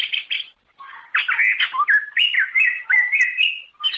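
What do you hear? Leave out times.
Green leafbird (cucak ijo) singing: loud, rapid, varied chirps and whistles in long runs.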